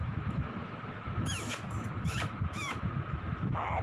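Dogs playing close to the phone: three short, high squeaks, each falling in pitch, over irregular thumps and rustling.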